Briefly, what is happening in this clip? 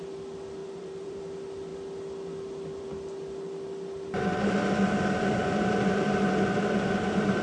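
Kearney & Trecker horizontal milling machine running with a steady gear whine.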